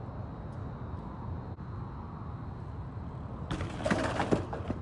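BMX bike landing on pavement from a drop about three and a half seconds in: a sudden loud clatter of tyres and frame hitting the ground with a brief scrub, lasting under a second. A steady low background rumble runs underneath.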